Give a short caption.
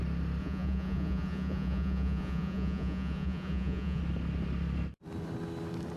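Vehicle engine heard from on board while driving, running steadily.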